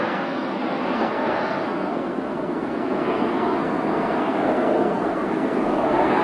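Jet noise from a Boeing 737-800's CFM56-7B turbofan engines on final approach with gear down, a steady rush that grows a little louder near the end.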